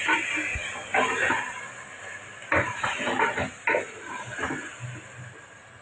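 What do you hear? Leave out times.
Wooden spatula stirring and scraping a thick frying masala in an aluminium pressure cooker, with a sizzle that dies away.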